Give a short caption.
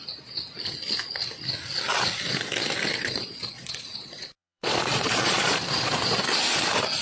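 Dry leaf litter and twigs on the forest floor crunching and rustling as it is disturbed.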